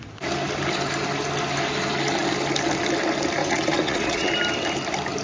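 Water running steadily from a tap into a small plastic bowl, filling it. It starts about half a second in and cuts off suddenly just before the end.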